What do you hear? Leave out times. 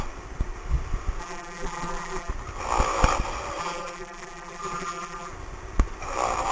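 A sleeping man snoring heard over a phone line.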